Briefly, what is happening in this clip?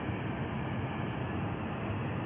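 Loud, steady engine drone inside a C-17 cargo hold as a heavy tanker truck drives slowly toward the ramp, with faint whines that rise and fall now and then.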